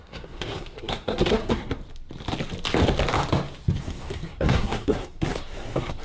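Scissors cutting through packing tape on a cardboard box, with the cardboard flaps crinkling and scraping as they are pulled open: a run of irregular rasping strokes.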